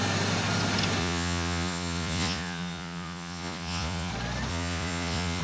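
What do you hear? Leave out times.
XCMG LW300KN wheel loader's diesel engine working.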